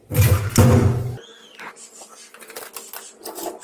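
Small metal gas-regulator parts clattering into a stainless-steel bowl: two loud clanks about half a second and a second in, then lighter clinks and taps.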